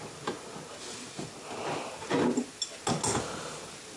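A few light clicks and knocks of handling noise, with a pair of sharper clicks near the end, and a brief murmured voice a little past halfway.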